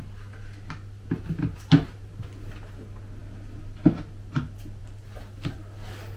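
A wooden fold-out desk lid being pulled open and unfolded on its hinges: scattered clicks and knocks, the loudest about two seconds in, over a steady low hum.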